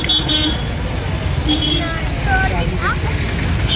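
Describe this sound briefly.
Street traffic: motor vehicle engines running close by.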